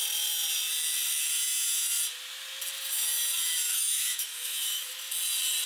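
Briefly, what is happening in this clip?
Angle grinder with a thin cut-off disc cutting through a metal engine plate: a steady motor whine under the harsh hiss of the disc biting the metal.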